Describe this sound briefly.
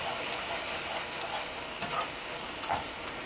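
Rohu fish roe sizzling as it fries down in oil in a nonstick pan, stirred and scraped with a wooden spatula that gives scattered clicks and scrapes.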